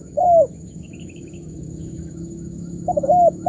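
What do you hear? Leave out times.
Spotted dove cooing.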